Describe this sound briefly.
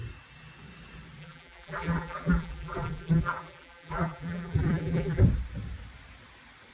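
Irregular knocks and thuds from the upstairs neighbours' apartment, heard through the ceiling, in clusters.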